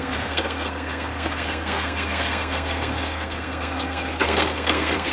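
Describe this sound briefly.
A hand-held turning tool cutting a wooden vessel as it spins on a wood lathe, making a continuous scraping hiss over a steady low hum. The cutting noise drops out briefly a few times.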